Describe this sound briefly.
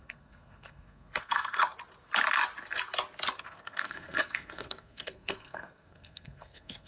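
Kinder Joy egg foil wrapper and a small paper toy wrapper being torn open and crinkled by hand, with sharp plastic clicks from handling the capsule and toy pieces.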